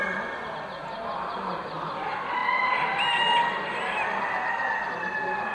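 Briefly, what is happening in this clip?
Roosters crowing.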